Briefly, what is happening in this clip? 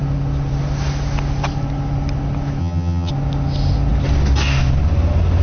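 Interior of a Nova LFS articulated city bus: the diesel engine hums steadily at idle.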